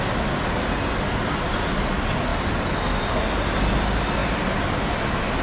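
Steady wash of distant city traffic with a low rumble underneath. A short faint tone sounds just after the start.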